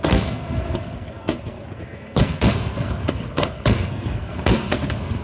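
Aerial firework shells bursting in an irregular string of about a dozen sharp bangs, each trailing off in a short echo.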